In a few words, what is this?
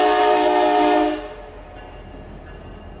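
locomotive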